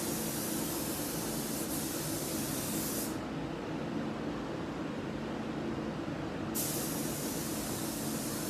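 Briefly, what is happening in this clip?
Gravity-feed paint spray gun hissing in long passes as paint goes on.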